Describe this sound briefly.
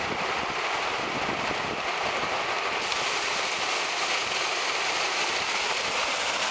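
Steady rushing of a rocky stream's rapids and small cascades, white water running over stone ledges.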